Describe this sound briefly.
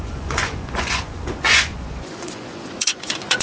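Workshop tool and handling sounds: scattered knocks and taps.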